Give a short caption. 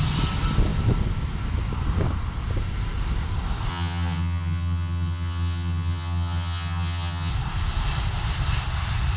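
Jet engines of an Airbus A330-200, Rolls-Royce Trent 700s, at takeoff power during the takeoff roll. There is a steady low rumble, with a whine that slowly rises in pitch.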